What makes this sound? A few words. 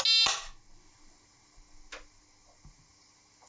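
alarm buzzer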